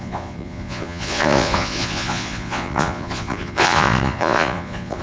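Handling noise from unpacking trading-card boxes: clear plastic trays and card packaging clicking and rustling on a countertop, with a few sharper clacks.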